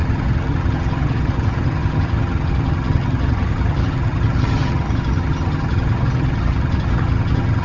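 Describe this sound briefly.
Hino Poncho small bus's four-cylinder diesel engine idling steadily, heard from inside the cab as a low, even hum while the bus is stopped, with a few faint clicks.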